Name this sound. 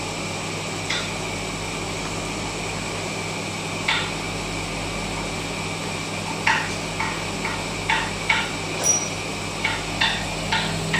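water pump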